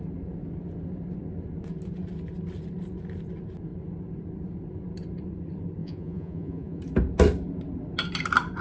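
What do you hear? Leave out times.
A kitchen knife chopping capers on a plastic cutting board, about a dozen even chops, after a few scattered knocks.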